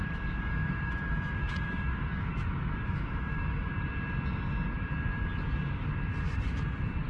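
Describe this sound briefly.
Steady low rumble of wind on the microphone over open water, with a faint, steady high whine above it and a few light clicks.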